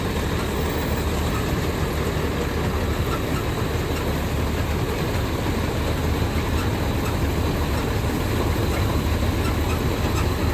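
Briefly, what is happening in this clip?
Mahindra Arjun Novo 605 DI tractor's four-cylinder diesel engine running under load, driving a Gahir Nippy 45 mini combine harvester attachment as it cuts and threshes ripe paddy.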